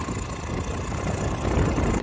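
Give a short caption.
Two farm tractors' diesel engines running hard, one towing the other out of deep mud on a chain.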